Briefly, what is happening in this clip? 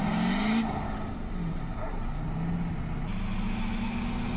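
Duramax V8 turbodiesel of a truck, heard from inside the cab while driving: a steady engine note with road noise that climbs in pitch and drops back a few times as the truck pulls and is shifted through the gears.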